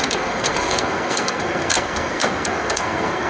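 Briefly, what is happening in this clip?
Clicks and snaps of an SSD drive caddy being pushed into a rear drive bay of a Dell PowerEdge R720XD server and latched.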